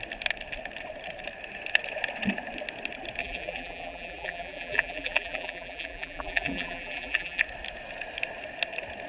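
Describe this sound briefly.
Underwater sea ambience heard through an action camera's waterproof housing: a steady muffled hiss with constant crackling clicks, and a few short low sounds now and then.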